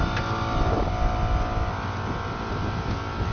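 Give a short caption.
MORRFlate TenSix portable air compressor running steadily under load, pumping air through a four-way hose kit to inflate a Jeep's tyres.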